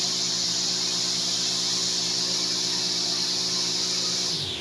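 Stihl KM130R trimmer's small 4-MIX engine idling steadily on its own, a little high. Near the end the engine note drops in pitch and dies away as it stops.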